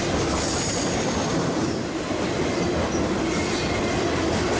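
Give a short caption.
Freight train cars rolling past close by: a loud, steady rumble of steel wheels on rail.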